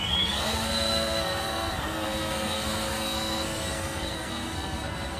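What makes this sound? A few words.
model airplane engine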